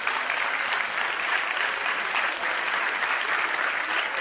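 Audience applauding, a steady dense clapping that builds just before and fades slowly after.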